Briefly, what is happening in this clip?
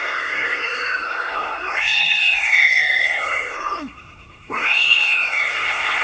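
Cat yowling in a face-off with another cat.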